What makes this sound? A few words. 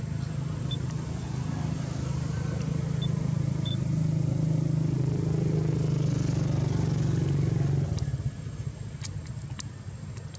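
vehicle engine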